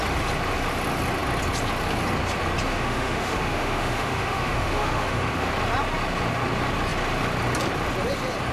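Boat engine running steadily, a constant low drone under a rush of wind and water.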